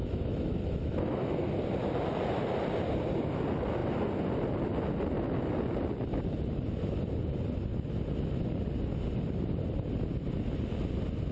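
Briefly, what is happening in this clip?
Wind noise from the airflow rushing over the microphone of a camera mounted on a hang glider gliding down on its landing approach.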